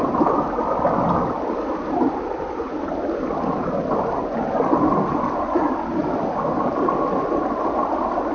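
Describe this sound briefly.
Shallow rocky stream burbling steadily as water runs over and between stones, with a steady high-pitched whine above it.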